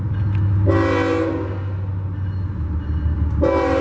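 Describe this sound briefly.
Union Pacific diesel freight locomotive's air horn sounding the grade-crossing signal: long, long, short, long.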